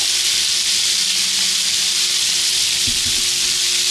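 Beef burger patties sizzling steadily in their rendered fat in a stainless steel frying pan, with a few soft low knocks about three seconds in.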